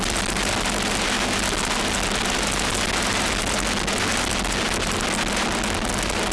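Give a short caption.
Loud, steady wind buffeting on a Garmin VIRB action camera's microphone as a bicycle descends at about 40 to 50 mph.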